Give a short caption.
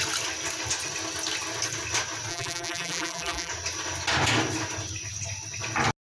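Snakehead fish curry simmering in a clay pot and being stirred with a wooden spoon: liquid bubbling and sloshing, with scattered clicks and knocks of the spoon against the pot.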